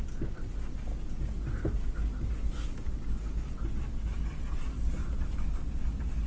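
Marker pen writing on a whiteboard: short scratchy strokes with a few light taps as the letters are formed, over a steady low hum.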